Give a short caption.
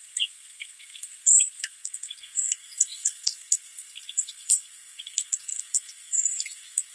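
Small songbirds giving scattered short, high chirps and clicks.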